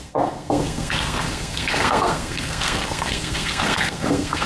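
Hands mixing raw turkey-breast chunks in an oil and mustard marinade in a glass dish: soft wet squishing and slapping in short, irregular sounds.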